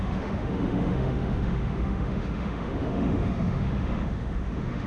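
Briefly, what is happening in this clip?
Steady low rumble of wind on the microphone and the boat at sea.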